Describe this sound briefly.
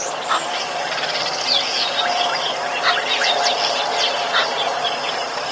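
Wild birds chirping and calling in many short notes over a steady faint hum.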